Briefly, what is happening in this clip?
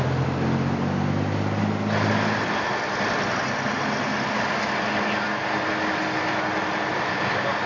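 Roadside traffic noise: vehicles passing on the street.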